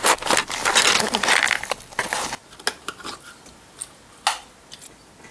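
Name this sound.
paper and coins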